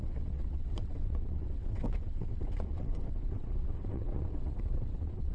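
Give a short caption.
Steady low rumble of a moving car heard from inside the cabin, road and engine noise mixed with wind noise.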